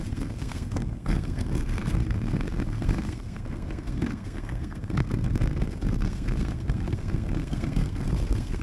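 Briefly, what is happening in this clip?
Wind buffeting the microphone of a handlebar-mounted camera on a moving mountain bike, a loud continuous rumble. Tyres rolling over the dirt and leaf trail and the bike rattling over bumps add many small clicks and knocks.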